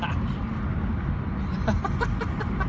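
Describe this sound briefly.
Steady low road and engine rumble heard from inside a moving car's cabin.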